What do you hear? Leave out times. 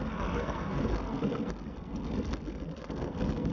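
Steady wind noise buffeting a bicycle-mounted camera's microphone while the bike is ridden along a road, with tyre and road noise underneath.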